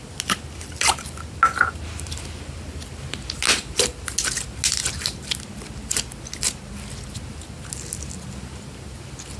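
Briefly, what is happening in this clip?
Soft purple slime being squeezed and pulled apart by hand, giving irregular sticky clicks and pops.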